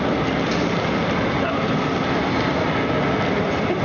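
Steady, even rumbling ambience of a busy airport terminal, with no clear speech.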